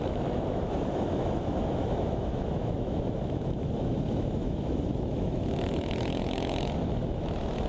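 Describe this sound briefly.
KTM 690 SMC supermoto's single-cylinder four-stroke engine pulling the bike along at road speed, heard from a helmet-mounted camera under heavy wind noise.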